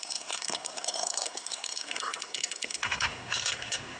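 Many quick, irregular plastic clicks and light rattles as the back shell of a cheap handheld multimeter is worked loose with a small screwdriver and lifted off its front case.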